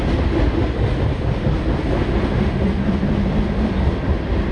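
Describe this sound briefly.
Freight train of tank cars rolling past at a steady pace: a continuous, even noise of steel wheels running on the rails.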